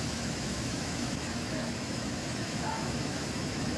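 Steady roar of a commercial Chinese kitchen's wok station: the gas wok burner and the overhead extraction hood running at full blast.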